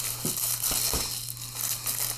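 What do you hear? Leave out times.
Product packaging being handled and unwrapped: plastic and cardboard crinkling and tearing in irregular bursts, with a few sharp knocks and a steady low hum underneath.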